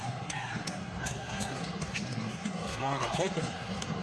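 NBA game sound: a basketball bouncing on a hardwood court in repeated short strikes, over steady arena crowd noise, with a broadcast commentator's voice.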